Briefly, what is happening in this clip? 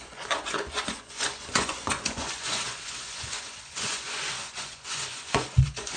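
Paper and cardboard shipping packaging being torn open by hand.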